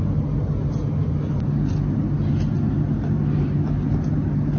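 Steady low hum and rumble in the room, with faint scratchy ticks of a ballpoint pen writing a name on a paper card.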